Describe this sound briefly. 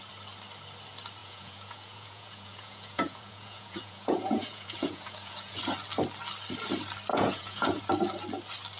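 Wooden spatula stirring and scraping onions and ginger-garlic paste in a nonstick frying pan.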